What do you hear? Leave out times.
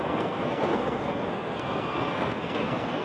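Embraer EMB-120 Brasilia twin-turboprop airliner landing.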